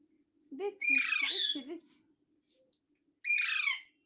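Baby Alexandrine parakeet squawking twice. A long call comes about a second in and a shorter one near the end, each falling in pitch.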